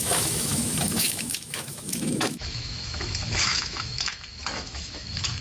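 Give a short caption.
Indistinct voices over a steady low outdoor rumble.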